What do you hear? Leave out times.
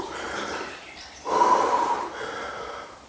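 A man taking heavy, deep breaths while sitting in an ice bath.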